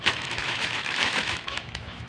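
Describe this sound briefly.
Plastic parcel packaging crinkling and crackling as it is handled and opened, in two long rustling stretches with a few sharp cracks.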